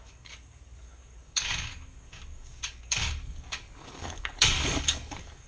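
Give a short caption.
Metal clicks and clacks from a mortise gate lock being worked: lever handle and key turned, latch and bolt snapping in and out, and the steel gate knocking against its frame.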